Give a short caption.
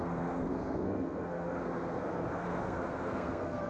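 1989 Kawasaki 650 SX stand-up jet ski's two-stroke twin engine running under way, its pitch rising and falling repeatedly as the throttle is worked.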